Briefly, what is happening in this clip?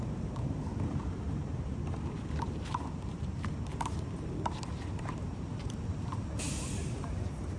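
Small rubber handball struck by open hands and bouncing off a concrete wall and court.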